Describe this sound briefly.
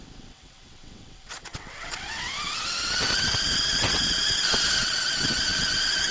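Onboard sound of a radio-controlled off-road buggy's motor, picked up on the car.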